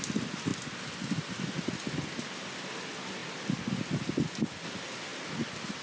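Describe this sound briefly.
Heavy rain pouring down in a steady hiss.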